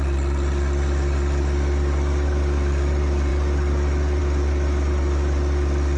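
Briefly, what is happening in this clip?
John Deere 1025R compact tractor's three-cylinder diesel engine running at a steady, unchanging speed with a strong low hum.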